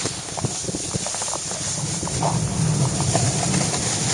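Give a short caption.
Rush of wind on the microphone together with the hiss and scrape of a snowboard sliding over packed snow while riding downhill.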